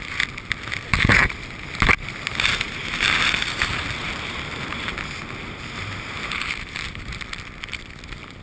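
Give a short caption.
Steady rushing hiss of skis or a snowboard sliding through deep powder snow, with wind buffeting the GoPro's microphone.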